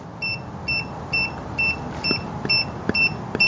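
Pen-style Tic Tracer non-contact voltage tester beeping: eight short, high-pitched beeps, about two a second. The beeping means it is detecting voltage on a live cable, showing that the tester works.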